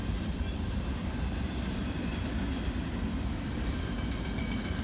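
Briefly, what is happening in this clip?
Freight cars of a Union Pacific manifest train rolling past on the rails: a steady low rumble.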